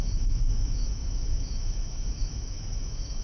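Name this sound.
crickets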